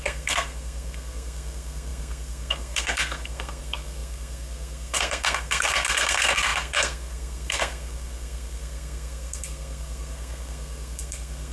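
Computer keyboard typing in short bursts of keystrokes while entering editor commands and a text search: a few single keys near the start, a quick flurry of keystrokes around the middle, and scattered taps later. A steady low hum runs underneath.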